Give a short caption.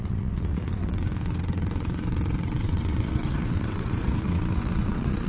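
Steady street ambience of road traffic with indistinct voices in the background, dominated by a continuous low rumble.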